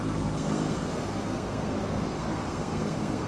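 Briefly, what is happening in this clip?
Distant Boeing 737-200 on final approach, its Pratt & Whitney JT8D jet engines heard as a steady, even rush of noise with a low hum under it.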